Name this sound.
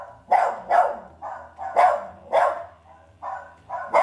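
dog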